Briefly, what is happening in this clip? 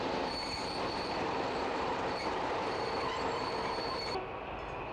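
DB class 215 diesel locomotive running past close by with its train, engine and wheels giving a dense steady rumble with a high wheel squeal coming and going.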